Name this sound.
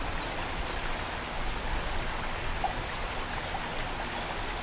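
river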